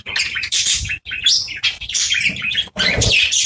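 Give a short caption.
Pet budgerigars chattering: bursts of scratchy warbling and chirps that come and go.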